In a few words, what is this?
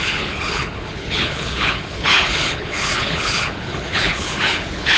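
steam locomotive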